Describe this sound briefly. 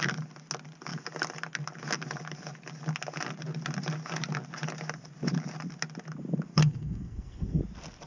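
Peak Refuel freeze-dried meal pouch crinkling and crackling as it is torn open and handled.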